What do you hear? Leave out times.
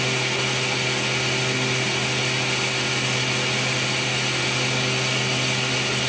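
CNC milling machine cutting a brass part.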